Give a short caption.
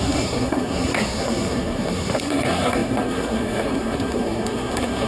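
Scattered small clicks and taps as hands handle parts and wiring behind a motorcycle's front fairing.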